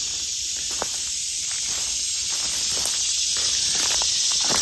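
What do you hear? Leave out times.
A steady, high-pitched drone of insects in summer woodland, under the crunch of footsteps on dry leaf litter and twigs.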